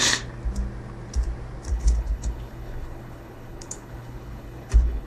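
Computer keyboard typing: scattered keystrokes, a few at a time, with some dull thumps, over a low steady hum.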